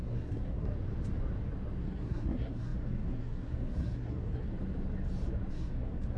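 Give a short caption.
Steady rumble of wind buffeting the microphone on a small boat at sea, with a boat engine's hum running steadily underneath.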